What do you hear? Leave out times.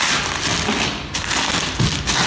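Sourdough bread crust and crumbs crunching and crackling under leather boots as they step on and grind the loaf into the floor. The crackling is irregular and continuous, with a few louder crunches.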